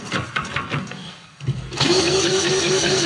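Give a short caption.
DeWalt cordless grease gun motor running in three long bursts, a steady fast-pulsing whir, pumping grease into the kingpin grease fittings on a dump truck's front axle. Quieter rattling and handling noise comes between the bursts.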